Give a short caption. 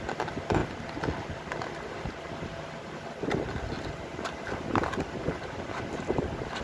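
Cardboard phone box and inner packaging handled by hand: irregular taps, knocks and scrapes over a steady background noise.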